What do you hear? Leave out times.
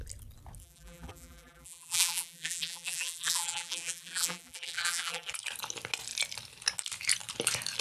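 Crispy honey-glazed fried chicken (Kyochon Honey Combo) being bitten and chewed close to the microphone: a dense run of crackling crunches.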